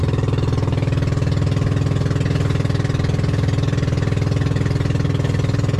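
Outrigger boat's engine running steadily under way, a loud, even, rapidly pulsing drone.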